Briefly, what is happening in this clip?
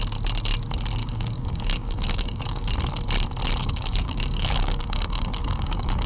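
Loud, steady wind and road rush on a bicycle-mounted camera's microphone while riding in traffic, with frequent rattling clicks throughout.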